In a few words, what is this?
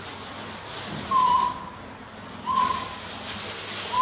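monkey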